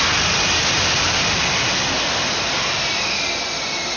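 F-35B jet engine and lift fan running at high power during a hovering vertical landing: a steady, rushing jet noise with a faint thin whine above it that slides slowly down in pitch near the end as the level eases off.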